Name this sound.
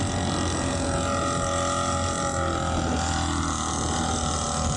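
truck engine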